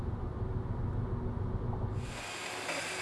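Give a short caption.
Car cabin noise while cruising on a freeway: a steady low rumble of tyres and engine.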